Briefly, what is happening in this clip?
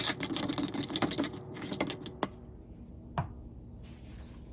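A utensil stirs and scrapes in a ceramic bowl, mixing flour, egg and mashed banana into pancake batter, with many irregular clicks and scrapes. After a short quieter pause, butter starts sizzling in a frying pan.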